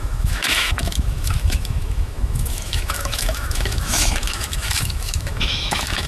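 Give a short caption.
Axe chopping branch wood.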